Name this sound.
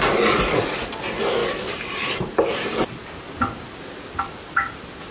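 stirring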